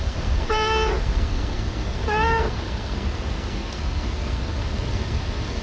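Tabby cat meowing: three short meows, the first about half a second in, the second about two and a half seconds in and the last near the end, over a steady low rumble.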